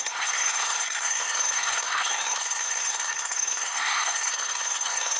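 Ball-peen hammer striking red-hot square mild steel on an anvil in a fast, speeded-up run of metallic blows over a steady high ring, with several heavier clusters of strikes.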